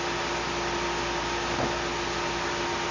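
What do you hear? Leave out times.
A steady mechanical hum and whir.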